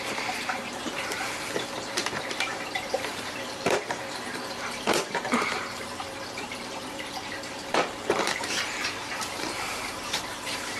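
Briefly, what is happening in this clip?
Handling noise: scattered sharp clicks and taps as wires and crimp connectors are worked against the plastic lid of a tackle box, with quiet rustling between.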